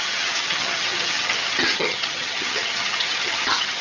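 Food sizzling in a pan on the stove, a steady hiss with a few sharp clicks about one and a half seconds in and again near the end.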